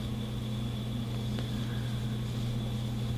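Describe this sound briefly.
Steady low electrical hum with a faint high whine above it, unchanging throughout, and a few faint soft ticks.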